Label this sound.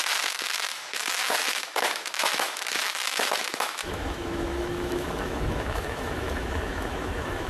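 crackling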